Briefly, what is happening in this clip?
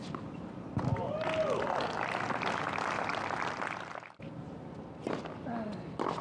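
Tennis rallies on a hard court.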